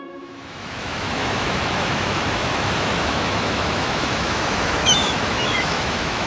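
Steady wash of ocean surf on a beach, fading in about half a second in and then holding even, with a few faint high chirps about four and a half seconds in and near the end.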